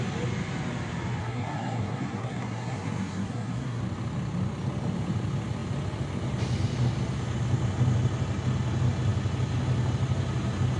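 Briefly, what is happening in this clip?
2009 NABI 40-SFW transit bus's Caterpillar C13 ACERT diesel engine, with its ZF Ecomat six-speed automatic, running under way, heard from aboard the bus: a steady, loud low drone.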